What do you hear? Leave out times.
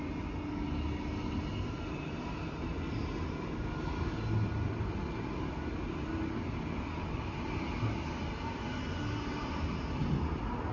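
Electric passenger train running on the line: a steady rumble of wheels and running gear with a faint steady whine, broken by a few sharp clicks.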